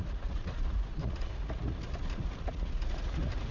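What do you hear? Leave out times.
Rain drumming on a car's roof and windshield, heard from inside the car, with many separate drop strikes over a steady low rumble.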